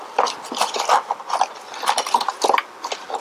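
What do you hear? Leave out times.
Quick irregular clicks and scrapes of small metal hex keys being handled and fitted to the tiny screws of a 3D printer's extruder housing.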